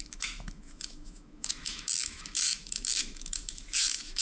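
Ratchet tool with a 6 mm hex bit clicking as a bicycle power-meter pedal's end cap is screwed down, starting about one and a half seconds in as a run of short ratcheting bursts, two to three a second, after a few faint ticks of handling.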